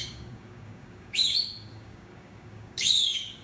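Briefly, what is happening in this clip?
Peach-faced lovebirds calling.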